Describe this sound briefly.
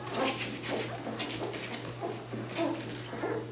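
A litter of nine-day-old Labrador puppies nursing: quick wet suckling clicks throughout.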